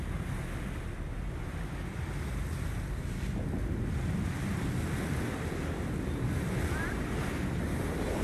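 Steady wind buffeting the microphone over the wash of the sea along a moving sportfishing boat, with a low rumble underneath.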